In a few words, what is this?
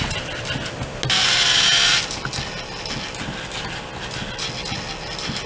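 robot motor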